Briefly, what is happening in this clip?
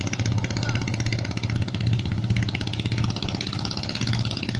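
Small wooden river boat's engine running steadily, growing louder as the boat comes closer.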